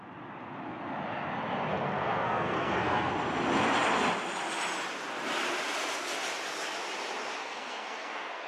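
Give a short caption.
Twin-engine jet airliners passing low overhead on final approach, gear down. First an Air Transat Airbus A310, its turbofans running with a steady whine that fades away.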